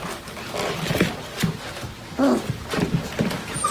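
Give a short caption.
Five-week-old Portuguese Water Dog puppies scrambling about in play: irregular tapping and scrabbling of small paws and claws on a hard plastic play dome.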